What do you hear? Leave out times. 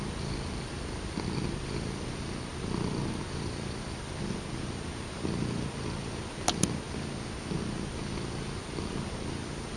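Domestic cat purring steadily and closely, a continuous low rumble, with a few sharp clicks along the way.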